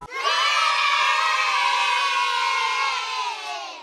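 A group of children cheering together in one long held shout, gliding slightly down in pitch and fading out near the end.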